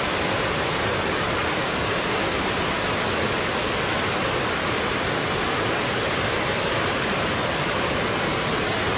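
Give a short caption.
Mountain stream rushing over rocks and small cascades, a steady, even rush of water.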